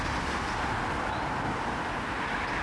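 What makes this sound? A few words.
railcar engine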